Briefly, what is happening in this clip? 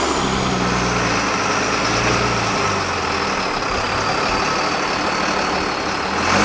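Diesel engine of a 6x6 MAN trial truck running low with a few sharp knocks.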